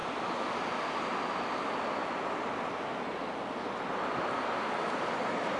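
Steady city street noise: an even, continuous roar with no separate events standing out.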